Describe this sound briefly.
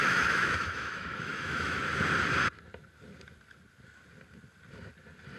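Wind rushing over an action camera's microphone and skis hissing through powder snow during a fast downhill run.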